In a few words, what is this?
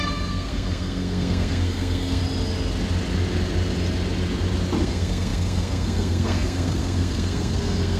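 train horn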